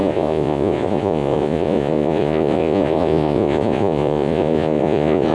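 Indistinct murmur of a crowd, many voices at once with no single voice standing out, growing gradually louder.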